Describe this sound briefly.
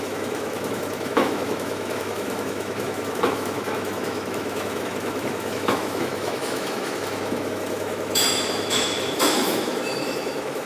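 Heidirose HD-D01 DVD dissection machine running with a steady motor hum.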